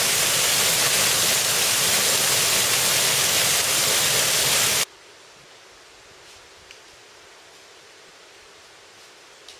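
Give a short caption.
Running water, a steady rushing noise heard across a few cuts.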